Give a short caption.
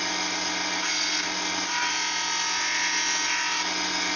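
Belt grinder running, with the steel of a forged san mai knife blank (Damascus sides, wootz core) being ground steadily against the abrasive belt to clean off the forged surface.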